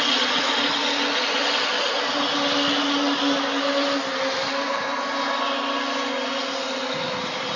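Remote-controlled model speedboats racing: a steady motor drone over a hiss, its pitch shifting a little as the boats pass and turn, easing slightly in loudness about halfway through.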